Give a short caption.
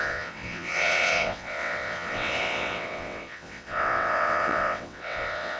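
Sheep bleating.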